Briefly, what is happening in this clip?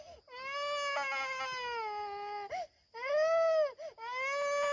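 A baby crying in long wails that rise and fall in pitch, with short breaks between them.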